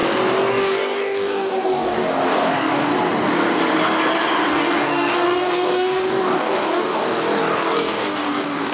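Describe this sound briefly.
A pack of short-track race trucks running at racing speed around the oval, their engines' note rising and falling as they go through the turns and pass by.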